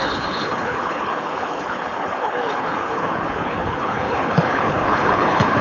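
Open-air football ground ambience: a steady hiss with faint distant voices. About three-quarters of the way in comes a sharp thud of a football being kicked, then a softer knock about a second later.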